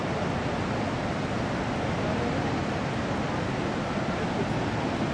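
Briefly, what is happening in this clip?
Niagara Falls' falling and churning water making a loud, steady rushing noise without a break.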